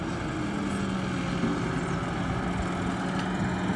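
Claas Jaguar 870 forage harvester chopping grass, with a New Holland TM tractor pulling a silage trailer alongside: a steady engine and machinery drone with an even hum.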